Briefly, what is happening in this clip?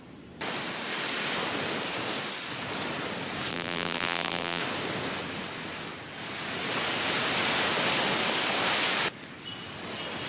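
Surf breaking on a beach.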